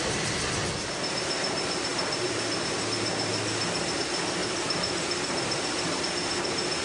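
Liberty ship's triple-expansion steam engine and engine-room machinery running steadily, a loud even din, with a thin high whine joining about half a second in.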